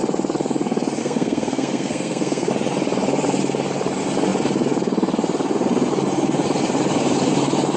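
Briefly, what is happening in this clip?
Several AH-64 Apache attack helicopters running close by as they lift off together: a loud, steady, rapid rotor chop.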